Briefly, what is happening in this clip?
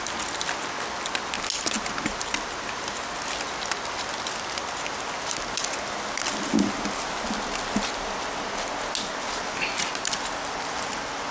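Steel bonsai scissors snipping small Lebanon cedar twigs.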